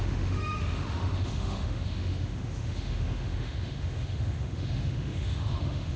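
Steady low background rumble with small birds chirping on and off.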